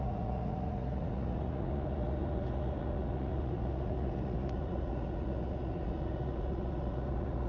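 LS MT232 hydrostatic compact tractor's three-cylinder diesel running steadily under load as it climbs a steep grass bank in low gear, heard from inside the closed cab. A thin whine rides over the engine drone and shifts lower about one to two seconds in.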